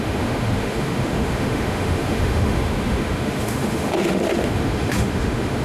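Steady rush of surf and wind on a beach, with a brief clatter about four seconds in and a sharp click about a second later.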